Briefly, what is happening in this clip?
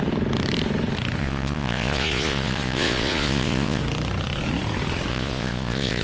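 KTM 690 enduro motorcycle's single-cylinder engine running under way on a dirt trail, the revs rising and falling.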